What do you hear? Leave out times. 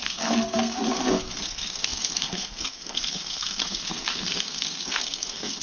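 Garden hose spray nozzle jetting water onto an outdoor Wi-Fi access point and the car roof beneath it: a steady hiss with spattering, simulated heavy rain.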